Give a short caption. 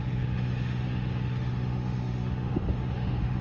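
Antique Minneapolis-Moline tractor engine running steadily under heavy load as it drags a weight-transfer pulling sled, the sound growing louder as the tractor comes closer.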